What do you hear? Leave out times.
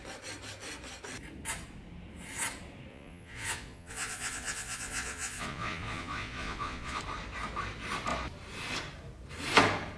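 Hand-sawing a small walnut block held in a vise.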